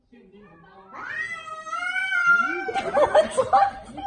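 Cat yowling: a long, high, wavering call starts about a second in and lasts about two seconds, followed by shorter broken cries near the end.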